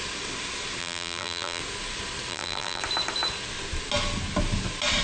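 Instant Pot control panel beeping as its buttons are pressed to set the sauté time: a couple of clicks, then a rapid run of short high beeps lasting about a second. Near the end a wooden spoon knocks against the pot as apples are stirred in the hot butter, faintly sizzling underneath.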